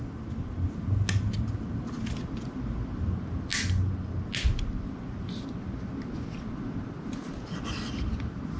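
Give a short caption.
Sigma 35 mm F1.4 DG lens and its plastic lens caps being handled, giving irregular small clicks and knocks.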